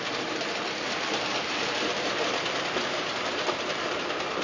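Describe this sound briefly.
Märklin HO scale model trains running.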